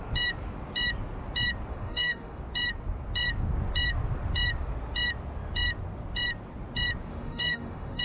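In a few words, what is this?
drone buzzer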